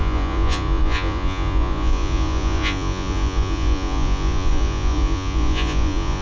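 Circulation pump of a Laddomat 21 charging unit on a wood-fired boiler running with a steady hum and low rumble, with a few sharp clicks scattered through it.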